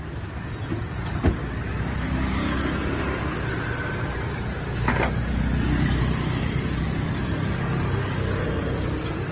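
Steady low rumble of motor traffic, with an engine note rising and falling and a couple of single knocks.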